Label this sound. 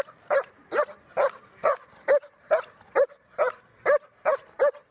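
dog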